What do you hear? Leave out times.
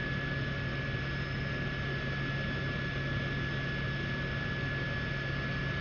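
Helicopter in steady flight heard from inside the cabin: constant rotor and engine noise with a low hum and a steady high whine.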